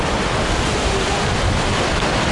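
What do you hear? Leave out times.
Ocean surf washing onto a sandy beach, a steady wash of breaking waves.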